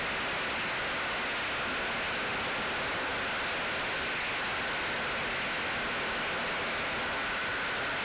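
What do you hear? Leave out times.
Loud, steady static-like hiss with no distinct sound events, and a faint steady whine underneath.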